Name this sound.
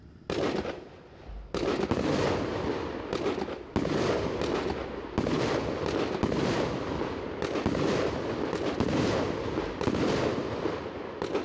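firework cake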